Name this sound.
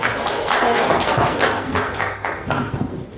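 applause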